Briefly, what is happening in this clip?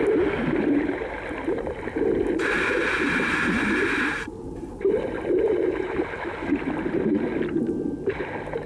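Scuba diver breathing through a regulator underwater.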